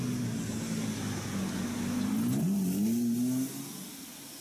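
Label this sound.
car engine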